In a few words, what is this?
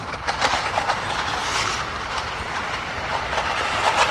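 pasta box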